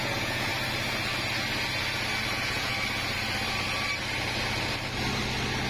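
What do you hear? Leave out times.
A 36-inch band sawmill running steadily, its blade ripping lengthwise through a wooden beam over a constant machine hum.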